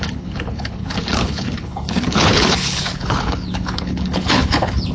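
Chickens clucking softly, mixed with knocks and rustling from handling around the shed door, with a louder rustle about halfway through.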